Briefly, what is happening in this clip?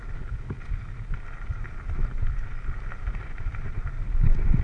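Mountain bike riding over a dirt trail, picked up by a chest-mounted camera: a continuous rough rumble of tyres and bike over the ground mixed with wind on the microphone.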